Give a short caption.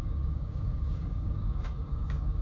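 Alstom X40 electric multiple unit running along the line: a steady low rumble with a faint constant whine and a few light clicks.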